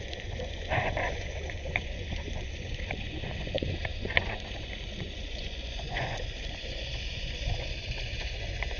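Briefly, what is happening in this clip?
Underwater ambience picked up by a camera held underwater: a steady muffled rumble of water with scattered clicks and knocks.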